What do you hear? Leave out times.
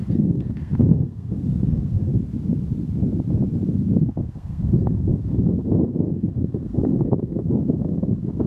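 Wind buffeting the microphone on an exposed mountain snow slope: a loud, uneven low rumble that rises and falls in gusts.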